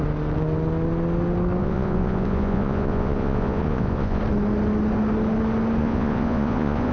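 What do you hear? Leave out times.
Suzuki Hayabusa's 1340 cc inline-four engine pulling hard in a high gear.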